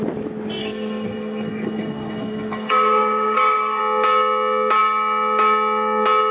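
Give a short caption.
A large church bell struck over and over by a Pulsator automatic electric bell ringer.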